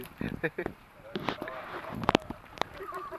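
A man's voice calling out at the start, then a few sharp clicks or knocks about one and a half seconds in, and faint talk near the end.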